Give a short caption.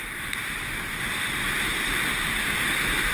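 Wind rushing over a helmet-mounted action camera.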